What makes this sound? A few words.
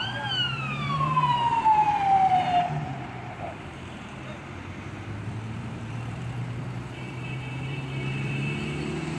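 ambulance siren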